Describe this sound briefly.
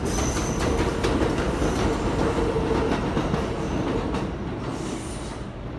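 R160A-1 subway train pulling out of an elevated station: its traction motors' whine climbs in steps as it accelerates.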